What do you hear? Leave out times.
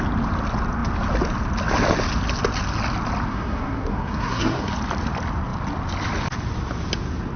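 Steady low wind rumble on an action-camera microphone, with a few short sharp knocks as a spinning rod and reel are handled while a peacock bass is reeled in and landed.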